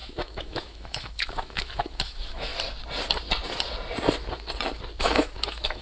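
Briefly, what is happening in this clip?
Close-miked eating: biting and chewing whole long green chili peppers and fried pork ribs with rice, a continuous run of crunching bites and small crackling clicks.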